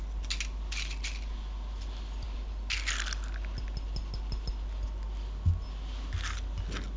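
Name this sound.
kitchen handling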